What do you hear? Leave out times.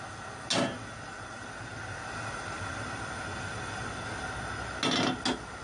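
Steady hiss of a lit gas stove burner in a kitchen, broken by five sharp knocks.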